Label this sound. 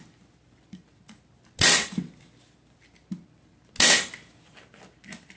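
staple gun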